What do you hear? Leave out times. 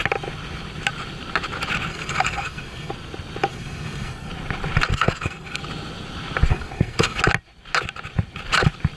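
Mountain bike rolling fast down a rocky dirt trail: tyres running over loose dirt and stones, with frequent sharp knocks and rattles as the bike goes over bumps.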